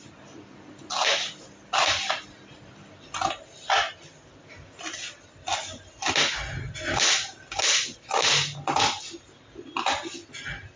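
Kitchen knife cutting a small onion on a plastic chopping board: irregular knocks of the blade through the onion onto the board, roughly one a second, coming faster and louder a little past the middle.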